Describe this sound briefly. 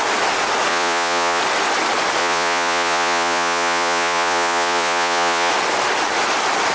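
Waterfall with several thin falls dropping into a pool: a steady rushing hiss of water with little deep rumble.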